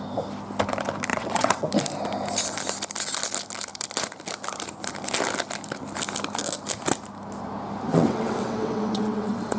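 Foil trading-card pack crinkling in the hands and being torn open, with a longer, brighter rip about two and a half seconds in.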